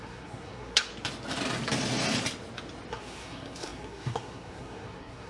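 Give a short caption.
Cardboard shipping box being cut open with a utility knife and unpacked: irregular scraping and rustling of cardboard and packing, with sharp clicks and knocks.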